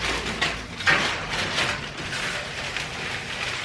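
A thin plastic bag being handled and crinkled: an irregular rustling with small crackles, loudest about a second in.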